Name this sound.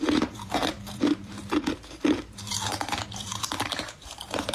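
ice chewing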